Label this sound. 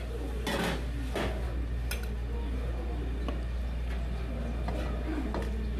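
dishes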